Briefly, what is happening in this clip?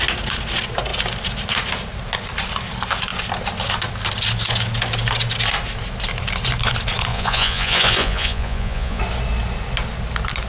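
Green cardstock, pleated into narrow segments, being creased tightly by hand: irregular crinkling with sharp crisp clicks of the paper as each fold is pressed down.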